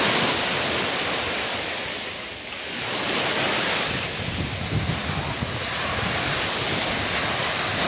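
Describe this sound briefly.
Small waves breaking and washing up a sandy beach.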